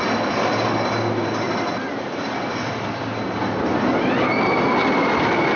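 A rail vehicle rumbling along its track. About four seconds in, a high squeal rises and then holds steady.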